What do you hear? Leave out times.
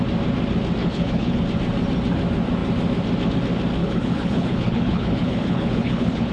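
Diesel-hauled passenger train running along the track: a steady rumble of wheels on rails under a constant diesel engine drone.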